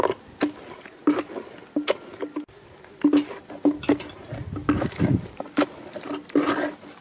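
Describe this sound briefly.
Cooked tomato pulp being worked through a perforated metal sieve in a wooden box: irregular wet splats and squelches mixed with sharp knocks and clicks, with a few longer sloppy passes.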